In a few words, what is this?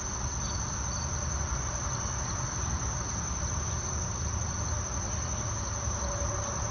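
insect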